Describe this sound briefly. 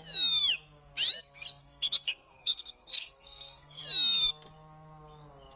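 Oriental magpie-robin (kacer) calling loudly.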